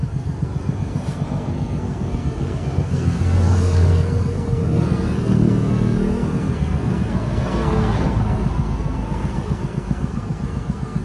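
Motor vehicles passing on the road over a steady low engine throb, swelling louder twice near the middle.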